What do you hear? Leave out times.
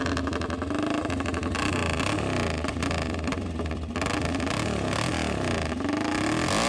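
Vintage racing motorcycle engines running and revving hard, several pitches overlapping.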